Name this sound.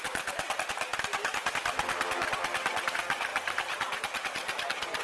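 firecrackers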